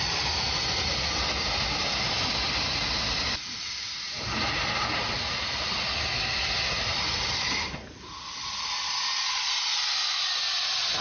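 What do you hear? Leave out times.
Air and water rushing in and out of a hole in wet lava rock as the surf surges, a loud steady hiss.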